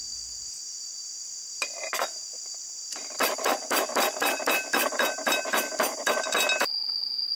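Stone pestle pounding red chilies and salt in a stone mortar: a regular run of light knocks, about four a second for some three seconds, beginning about halfway through. Two faint clicks come shortly before the pounding starts.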